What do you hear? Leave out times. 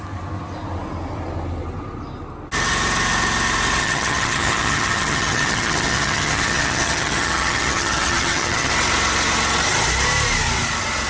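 Mitsubishi Colt 1.5 three-cylinder diesel engine running at idle after fresh oil has been put in.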